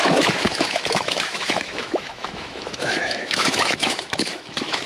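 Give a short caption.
Water splashing and sloshing in irregular bursts.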